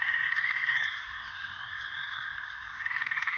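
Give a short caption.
Night-time nature ambience.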